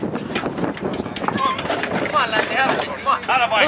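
Repeated metallic clanks and knocks of hand tools and tractor parts being worked on, with voices talking and calling out, the voices growing stronger about halfway through.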